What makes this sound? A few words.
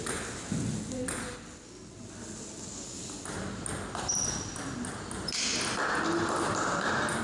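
table tennis ball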